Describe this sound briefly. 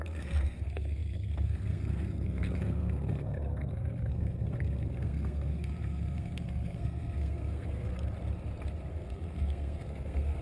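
Water and bubbles rushing and gurgling as heard underwater, over a low steady rumble.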